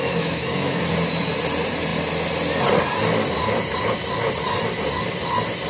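DeWalt cordless drill running steadily under load, its twist bit boring a hole through an untreated 2x8 wooden board.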